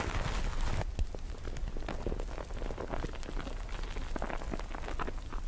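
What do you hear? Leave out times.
Hands kneading a thick shampoo lather through wet hair: squelching foam and a fine crackle of many small clicks.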